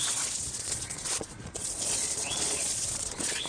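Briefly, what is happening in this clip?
Rocks and river pebbles clacking and scraping as they are set by hand around an underwater pond light fixture, in a run of separate knocks.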